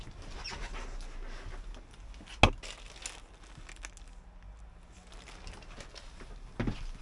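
Rustling and crinkling handling noise, with a single sharp click about two and a half seconds in and a duller knock near the end.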